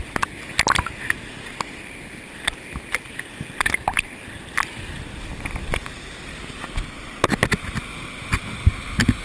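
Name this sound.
water drops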